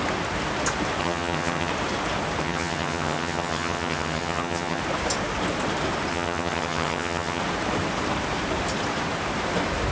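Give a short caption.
Steady rain falling, with scattered drops ticking.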